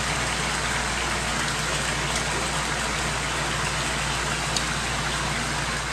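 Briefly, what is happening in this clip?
Chicken and tomatoes simmering in oil and juices in a karahi, a steady sizzle with a low hum underneath. A few faint clicks of metal tongs in the pan as the tomato skins are peeled.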